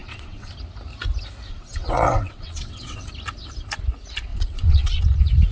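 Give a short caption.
Ramen noodles being slurped from a bowl.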